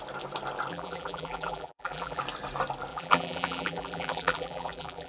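Spicy crab and potato curry bubbling in a clay handi, a steady wet bubbling with scattered small pops and a few louder clicks. The sound drops out briefly a little over one and a half seconds in.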